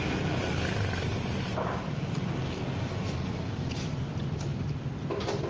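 Motorcycle engine idling with a steady low rumble, with a couple of brief sounds about two seconds in and near the end.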